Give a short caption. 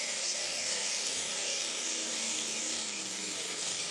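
A mud-bogging pickup truck's engine running hard as the truck ploughs through a deep mud pit.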